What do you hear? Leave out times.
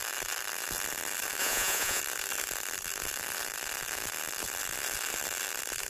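CO2 semi-automatic (gas-shielded) welding arc on low-current solid wire, laying a vertical fillet weld: a steady crackling hiss.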